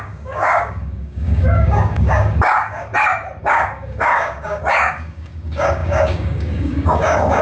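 A run of about a dozen short dog-like barks, roughly half a second apart with a few longer gaps, over a steady low hum.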